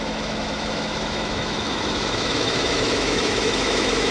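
Rolls-Royce Wraith's 6.6-litre twin-turbo V12 idling steadily with the hood open, growing slightly louder toward the end.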